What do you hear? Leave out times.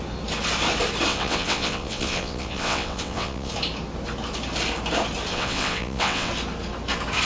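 Aluminium foil crinkling and rustling in irregular bursts as it is pressed and peeled back by hand while rolling a log of ground pork.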